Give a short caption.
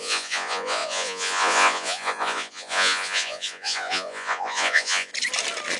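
Water trickling and splashing with scattered small knocks as hands rub and rinse a plastic toy dump-truck bed in shallow water.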